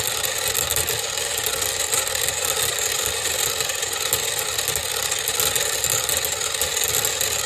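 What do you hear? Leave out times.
Motorised vortex base running under a glass cylinder of water, spinning a steel ball at its bottom to whirl the water into a vortex.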